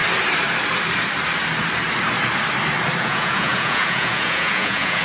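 O-scale model train running around its track loop: a steady, even rushing rattle of the locomotive's electric motor and the wheels on the track.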